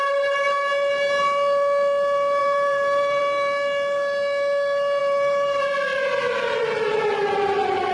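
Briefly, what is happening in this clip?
Civil-defence air-raid siren sounding one long wail.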